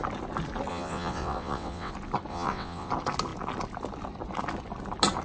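Cabbage boiling in a stainless steel pot on a gas stove: steady bubbling with many small pops, and a sharp click near the end.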